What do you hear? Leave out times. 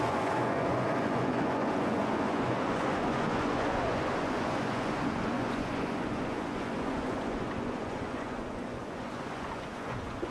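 Surf and wind on the microphone, with the steady drone of a center-console boat's engines as it runs through choppy inlet waves.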